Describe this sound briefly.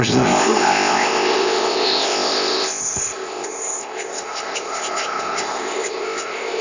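Dirt Devil Featherlite 12-amp upright vacuum cleaner switched on.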